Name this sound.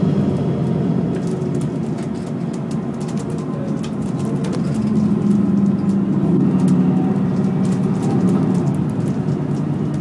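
bus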